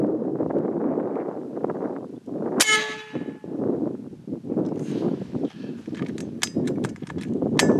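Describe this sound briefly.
Gusty wind buffeting the microphone.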